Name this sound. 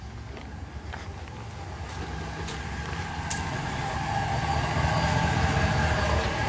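truck engine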